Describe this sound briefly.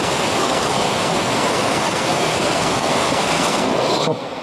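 Steady rush of water flowing through a small irrigation ditch, loud and close.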